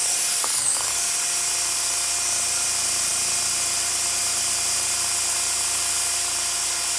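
Cordless drill with an off-centre weight on its chuck running steadily at speed, held against a metal pan of wet sand so that it shakes the pan. Its whine dips briefly in pitch about half a second in, then holds steady.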